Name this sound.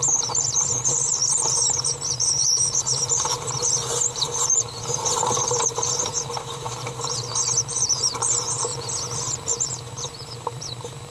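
swiftlet chick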